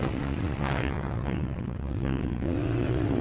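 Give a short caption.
Husqvarna FC 350's single-cylinder four-stroke engine under riding load on a motocross track. Its pitch rises and falls with the throttle through the straight and the turns.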